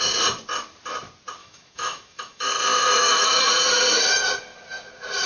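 Violin bow drawn slowly across the high strings of a harp, giving a creaky door-hinge squeak. A brief squeak, then a run of short stuttering squeaks, then one long steady squeak lasting about two seconds.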